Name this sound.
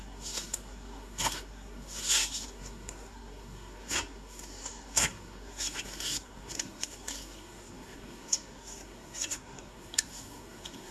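slime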